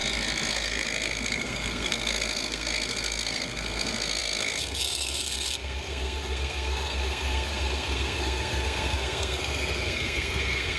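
Old Bosch Combi lathe, driven by a drill motor through a V-belt, running steadily while a small hand tool scrapes the spinning wooden dowel. The sound changes a little about four and a half seconds in; after a click near the end the running dies away.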